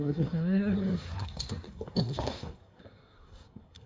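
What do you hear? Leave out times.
Yellow Labrador retrievers play-fighting.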